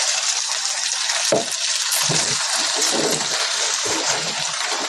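Water just added to a hot wok of stir-fried vegetables, chicken and sausage sizzling with a steady hiss. A wooden spatula knocks once against the pan about one and a half seconds in, then stirs and scrapes the food in short strokes.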